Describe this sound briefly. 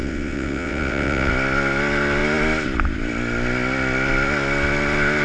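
Dirt bike engine accelerating through the gears, its pitch climbing and dropping back at each gear change several times.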